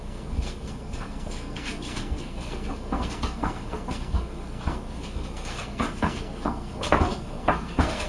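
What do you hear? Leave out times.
Hands pressing and smashing raw ground pork flat on a foil-lined tray.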